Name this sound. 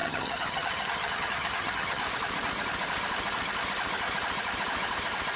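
small engine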